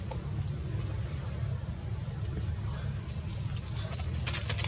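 Forest ambience: a steady high insect drone over a low rumble of wind on the microphone, with a brief cluster of scratchy clicks about four seconds in.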